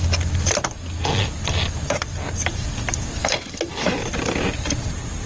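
Hand work in a car's engine bay: a handful of sharp clicks and clunks from plastic parts and tools being moved, a second or more apart, with a quick cluster near the end, over a low steady hum.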